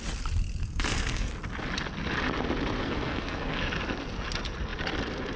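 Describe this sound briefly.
Wind rumbling and buffeting on the microphone of a mountain bike descending a dry dirt and rock trail, mixed with the tyres rolling over the dirt and occasional knocks from bumps.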